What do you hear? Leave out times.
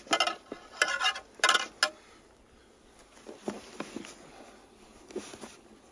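Hands handling and folding the raw, wet cowhide flaps over the top of a stuffed cowhide sack.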